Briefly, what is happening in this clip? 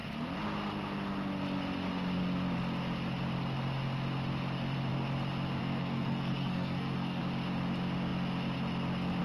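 Motorcycle engine running under way at steady road speed, with heavy wind rush on the microphone.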